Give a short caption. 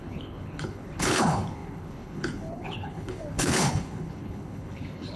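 Pneumatic impact wrench fired in four short bursts on the bolts of a motorcycle's rear wheel hub, the last two close together, each dropping in pitch as it stops.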